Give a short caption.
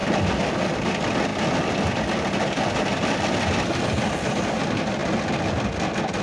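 Heavy rain pelting a moving car, a dense steady hiss.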